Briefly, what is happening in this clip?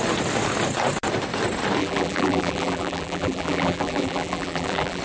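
Light drizzle pattering steadily, a dense run of small drop ticks.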